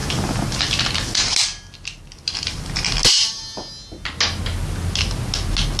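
Dino Blaster, a plastic toy ball-firing gun, firing once with a single sharp snap about three seconds in, among lighter plastic handling clicks.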